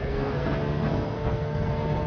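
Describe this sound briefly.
Outboard motor of a small skiff running under way.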